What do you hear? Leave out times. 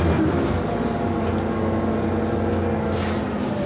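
Double-decker bus engine and drivetrain heard from the lower deck as the bus pulls away.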